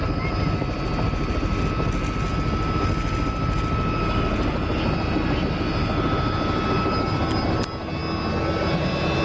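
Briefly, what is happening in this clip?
Helicopter engine and rotor running steadily, heard from inside the cabin as a loud, even drone.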